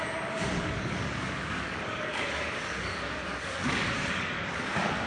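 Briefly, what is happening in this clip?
Ice hockey play: skates scraping on the ice under a steady rink noise, with a few sharp knocks of sticks and puck.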